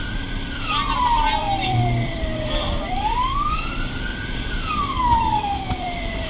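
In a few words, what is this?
siren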